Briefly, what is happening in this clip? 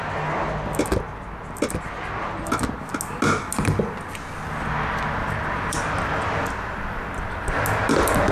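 Handheld spot welder firing short pulses through 0.1 mm pure nickel strip onto 18650 lithium-ion cells: sharp clicks come in quick clusters, one for each weld.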